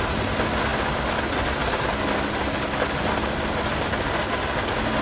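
Heavy rain beating on a truck's windshield and body while driving, a dense steady hiss with the engine's low hum underneath.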